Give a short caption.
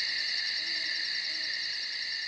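Steady, high, rapidly pulsing insect chirring.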